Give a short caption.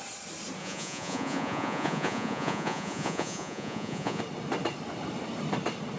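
Electric-locomotive-hauled passenger train passing close by: a rising rumble as it arrives.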